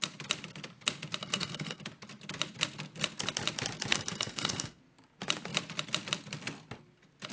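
Typewriter being typed on quickly: a fast, uneven run of sharp key and typebar strikes, with two short pauses, about four and a half seconds in and again about six and a half seconds in.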